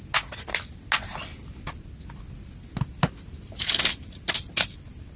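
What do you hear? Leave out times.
Scattered sharp clicks and light taps of small tools and plastic tablet parts handled during disassembly, in irregular clusters.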